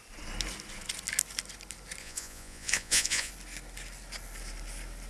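Dry grass stalks crackling and ticking against a camera lying in stubble, over a steady low rumble that starts about half a second in.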